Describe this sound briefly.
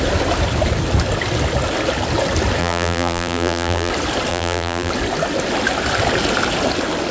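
Flowing, trickling water, steady throughout, with a few louder splashes.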